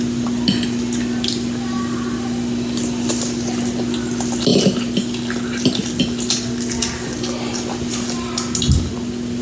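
Metal fork clicking and scraping against a plate while eating eggs with cheese, in a few sharp clinks, the loudest about four and a half seconds in, with chewing between them. A steady low hum runs underneath and stops near the end.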